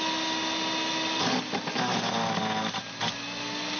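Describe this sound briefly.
Sun Joe CJ602E 15-amp electric wood chipper running with a loud, steady motor whine. Several times, as twigs and branches are fed in and chipped.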